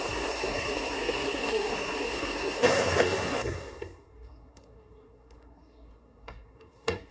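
Electric hand mixer on a stand bowl whipping cream: a steady motor whine with the beaters running, louder for a moment about two and a half seconds in. The motor stops about three and a half seconds in, once the cream is whipped stiff, and two short clicks follow near the end.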